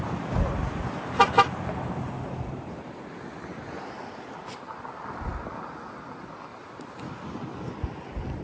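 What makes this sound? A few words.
car traffic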